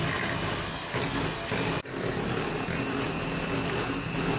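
Electric hand mixer running steadily, its twin beaters whipping mango pulp and whipped cream in a steel bowl. The sound drops out for an instant about two seconds in, then carries on.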